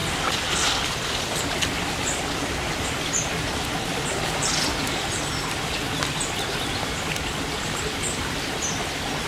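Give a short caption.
Small mountain stream flowing steadily over stones, with many short, high bird chirps scattered throughout.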